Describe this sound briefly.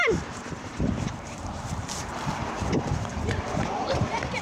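A child's brief high shout.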